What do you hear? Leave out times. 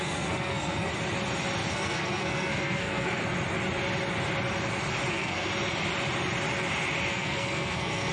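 A-10 Thunderbolt II's twin TF34 turbofan engines running as the jet taxis: a steady whine over a rushing jet noise.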